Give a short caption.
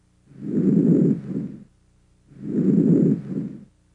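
Normal vesicular breath sounds over the lung fields.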